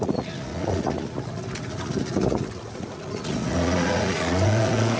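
Fishing boat's engine picking up about three and a half seconds in and then running steadily, louder, after irregular knocks and rustling of a net with floats being hauled aboard.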